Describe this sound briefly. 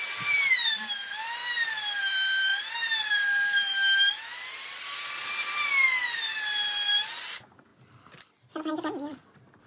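Handheld trim router cutting wood: a high motor whine whose pitch repeatedly sags and recovers as the bit bites into the wood.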